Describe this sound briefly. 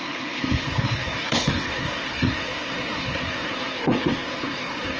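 About five sharp knocks and clicks as small metal and rubber-padded hand tools are picked up and set down on a tabletop, over a steady background hum.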